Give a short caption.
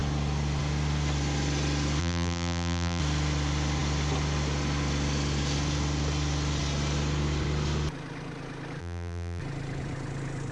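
Kubota B2601 compact tractor's three-cylinder diesel engine running under load while the loader's stump bucket digs. The engine's pitch and level shift a few times as the load changes.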